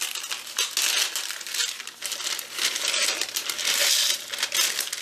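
Plastic zip-top bag crinkling as it is unzipped and handled, with oats being tipped out of it into a plastic shaker bottle; a dense, crackly rustle with scattered small clicks.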